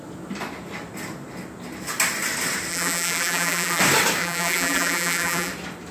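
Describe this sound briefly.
A fingerboard being worked with its skate tool.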